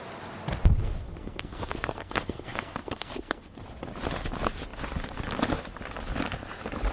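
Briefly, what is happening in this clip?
Someone climbing into a car seat and handling a paper bag.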